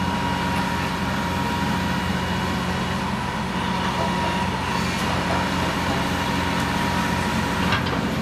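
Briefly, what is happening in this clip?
Diesel engines of demolition machinery, excavators and a skid-steer loader, running steadily, with a steady high whine on top. Crashes and clatter of falling masonry and debris break in several times.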